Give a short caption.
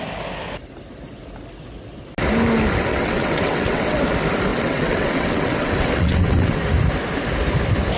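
Shallow river running over rocks.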